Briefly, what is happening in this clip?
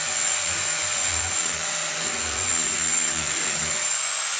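Stanley angle grinder running continuously, its disc grinding the steel of a rusty knife blade. A steady high motor whine sits over the grinding noise, and the lower hum shifts as the disc is pressed into the metal.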